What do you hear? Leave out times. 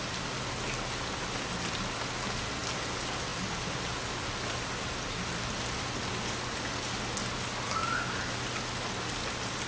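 Steady rain falling in an even hiss, with scattered individual drops ticking close by.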